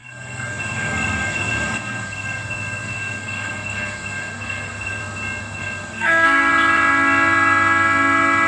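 A grade-crossing bell rings steadily. About five and a half seconds in, the horn of approaching Norfolk Southern maintenance-of-way equipment sounds loudly, a sustained chord of several tones held to the end.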